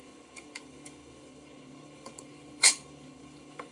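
Glass pane being pressed into a picture frame by hand: a few light taps and clicks of glass against frame, with one sharp click about three seconds in, over a steady low hum.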